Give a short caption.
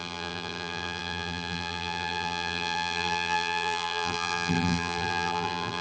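Tiny 8 mm electric motor driving a direct-drive prop on a micro foam delta wing RC plane.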